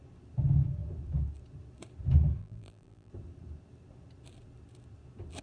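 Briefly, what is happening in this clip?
Muffled, deep thuds of something being struck overhead.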